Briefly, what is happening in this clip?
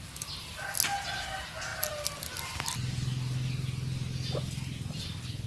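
Guinea pigs chewing and rustling fresh grass and hay, heard as scattered sharp clicks and crackles.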